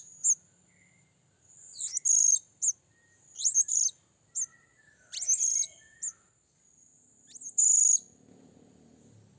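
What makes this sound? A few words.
parrot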